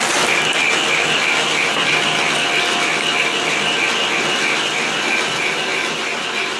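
A plastic bag of small K'Nex connectors crinkling and rattling briefly as it is set down, a moment in. After it only a steady faint background with a light regular pulsing, fading out toward the end.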